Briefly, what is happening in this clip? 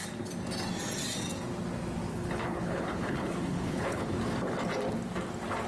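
Tracked mini excavator's engine running steadily while its steel bucket digs and scrapes through stone and brick rubble.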